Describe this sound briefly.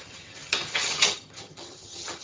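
A vinyl record and its paper sleeve and cardboard jacket being handled, with several short rustles and sliding scrapes as the record goes back into its sleeve.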